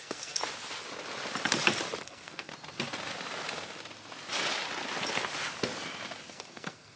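Handling noise: rustling with scattered sharp clicks, coming in two bouts, about one and a half seconds in and again about four and a half seconds in.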